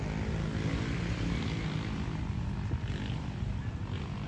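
Strong wind buffeting the microphone: a loud, uneven low rumble that cuts off suddenly at the end.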